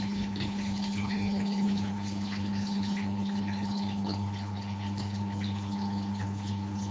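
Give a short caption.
Bosch dishwasher running: a steady low hum from its pump with water swishing inside.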